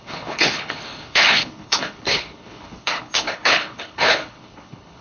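A string of sharp clicks and knocks at irregular intervals, loudest about one and a half seconds in and again a little past three seconds.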